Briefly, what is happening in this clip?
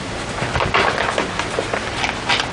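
Felt-tip marker writing on paper.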